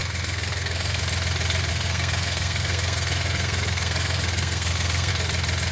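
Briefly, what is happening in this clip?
Yanmar D36 diesel outboard motor running on a test stand with its propeller turning in open air.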